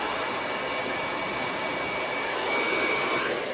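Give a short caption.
Handheld hair dryer blowing steadily, a rushing air noise with a thin steady whine, its level rising and falling a little as the dryer is moved about over the hair.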